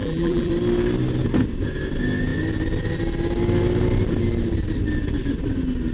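Nissan RB26 twin-turbo straight-six running at high revs under full throttle, heard from inside the race car's cabin as it accelerates hard. The engine note climbs, breaks sharply about one and a half seconds in, then climbs again.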